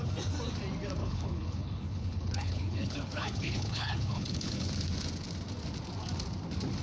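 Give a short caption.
Bus interior on the move: a steady low engine drone and road hiss, with passengers' voices.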